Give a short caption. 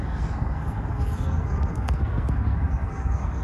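Footsteps on paving stones, irregular short knocks over a low steady rumble.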